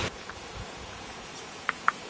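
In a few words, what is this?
bird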